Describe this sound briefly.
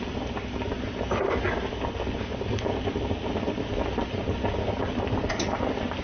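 Pot of water and chicken pieces at a rolling boil, bubbling steadily, with a few sharp clicks.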